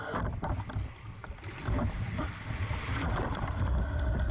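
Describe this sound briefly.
Water sloshing and splashing around a small sailing dinghy's hull in shallow surf, with wind on the microphone and irregular knocks and splashes as the sailor climbs out and wades the boat in.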